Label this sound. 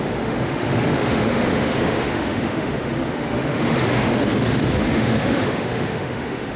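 sea waves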